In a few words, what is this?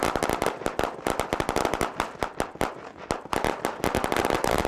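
firecracker string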